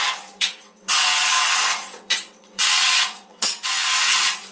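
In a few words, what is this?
power drill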